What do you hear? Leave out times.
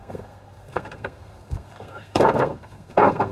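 Sawn edged boards being laid one by one onto a stack, wood clacking on wood: about nine sharp knocks at uneven intervals.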